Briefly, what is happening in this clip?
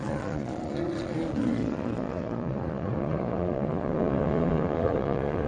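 Pack of super late model stock cars lapping an oval, their V8 engines running continuously at race speed.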